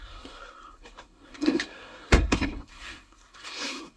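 A few short knocks and thuds on the van's plywood floor as hands and tools are set down on it, the loudest about two seconds in, with a soft rustle near the end.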